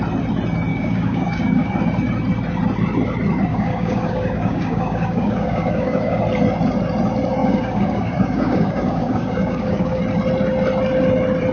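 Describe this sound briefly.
Diesel engines of a Ford 3600 tractor and a JCB 140 tracked excavator running together at low speed as the tractor works through mud and water.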